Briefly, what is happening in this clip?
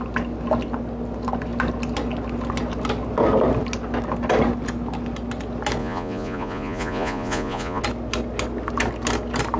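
Whisk clicking and scraping against the inside of a metal saucepan in quick, irregular taps as egg yolks are stirred into hot milk for a custard filling.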